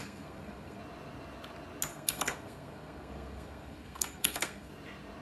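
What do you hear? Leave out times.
Single key presses on a Knewkey Rymek typewriter-style mechanical keyboard.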